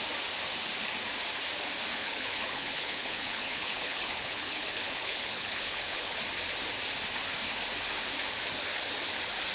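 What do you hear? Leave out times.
A waterfall rushing steadily, an even hiss of falling water.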